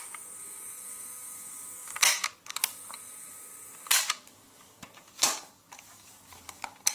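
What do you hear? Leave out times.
Sharp plastic clicks and knocks from a small cassette player being handled, its battery compartment and cover worked by hand.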